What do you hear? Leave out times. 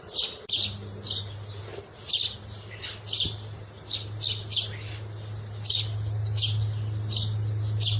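House sparrows chirping.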